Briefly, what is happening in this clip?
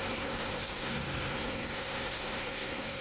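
Automatic car wash running: a loud, steady hissing rush of water spray and rotating brushes.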